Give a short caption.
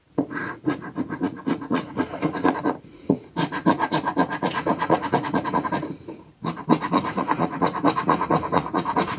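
A coin scraping the silver coating off a paper scratch-off lottery ticket.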